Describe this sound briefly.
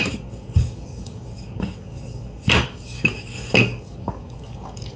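A wooden rolling pin rolling out bread dough on a quartz countertop, making about ten sharp, irregular knocks on the hard stone.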